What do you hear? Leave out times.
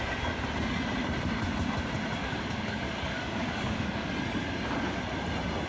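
Freight train of tank wagons, hauled by electric locomotives, passing close by: wheels clattering in a steady rhythm over the rails.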